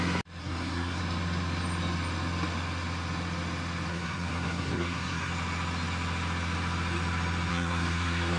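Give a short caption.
Heavy-equipment diesel engine running at a steady, unchanging low drone.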